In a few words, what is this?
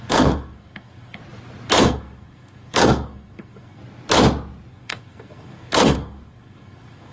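pistol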